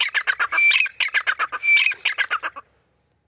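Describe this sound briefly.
Grey francolin calling.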